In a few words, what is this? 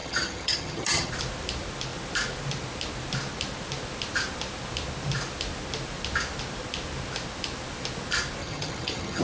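kinetic sculpture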